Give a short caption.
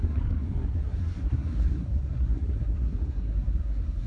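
Steady low rumble of a car driving on the highway, engine and road noise heard from inside the cabin.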